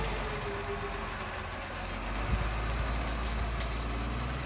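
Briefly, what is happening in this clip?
Fire engine driving past close by.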